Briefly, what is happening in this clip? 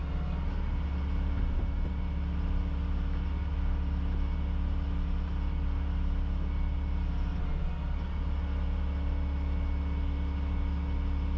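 Volvo excavator's diesel engine and hydraulics running, heard from inside the cab.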